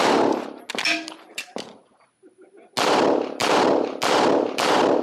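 Handgun shots: one shot, then a pause of about two and a half seconds with a few faint clinks, then a steady string of four shots about two-thirds of a second apart.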